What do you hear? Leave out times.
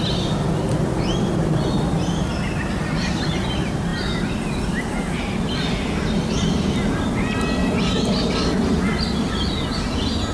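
Small birds chirping, many short high calls scattered throughout over a low steady background rumble.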